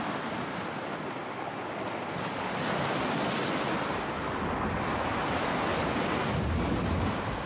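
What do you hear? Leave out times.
Rain falling on water in a storm.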